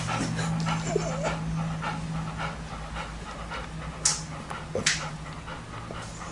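Golden retriever panting with its tongue out, quick even breaths over a low steady hum, with two sharper noises a little after four and five seconds in.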